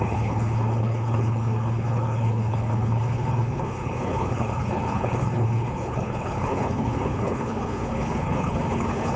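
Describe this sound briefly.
Four-wheel drive's engine running steadily on a rocky outback track.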